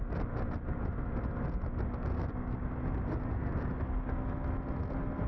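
Motorcycle engine pulling steadily at highway speed under heavy wind rush on the microphone, its note rising slightly as the bike gathers speed toward about 100 km/h.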